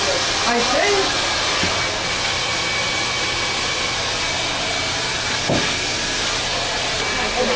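Handheld hair dryer running steadily, a rush of air with a faint high whine over it. A single sharp knock about five and a half seconds in.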